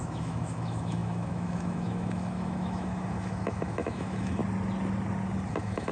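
A low steady hum, with a few sharp clicks and taps about three and a half seconds in and again near the end, over a faint high hiss.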